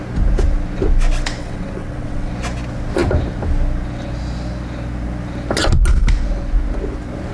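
Wiring harness being pushed and worked through a rubber grommet under a car: scattered clicks, rubbing and light knocks, with a louder scrape and knock about six seconds in, over a steady low hum.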